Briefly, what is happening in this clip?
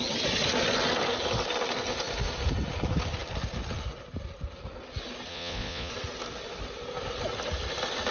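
Electric radio-controlled drift car sliding on rough concrete: a hiss of hard drift tyres scrubbing sideways, with the motor's faint whine. It swells and fades several times as the car swings through its drifts.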